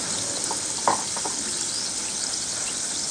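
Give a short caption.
Bath ball fizzing as it dissolves in a basin of water: a faint steady hiss with fine crackling.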